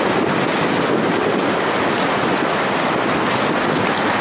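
Wind buffeting the microphone in a steady, gusty rush, with river water washing under it.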